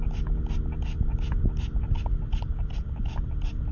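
Small plastic pump spray bottle squirting water in quick repeated sprays, about three a second, over a steady low rumble.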